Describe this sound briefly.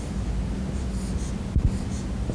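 Dry-erase marker writing on a whiteboard: faint high squeaks from the strokes and many sharp taps as the tip strikes the board, over a steady low hum.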